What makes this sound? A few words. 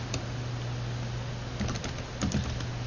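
keyboard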